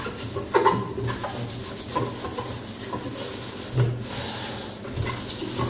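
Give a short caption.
A hand rubbing and scrubbing the inside walls of a Deltec MCE300 protein skimmer's clear acrylic body to clean off algae: irregular scuffing and rubbing with small clicks and a few sharper knocks of plastic.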